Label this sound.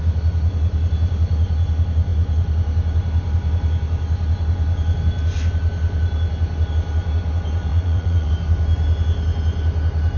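diesel locomotive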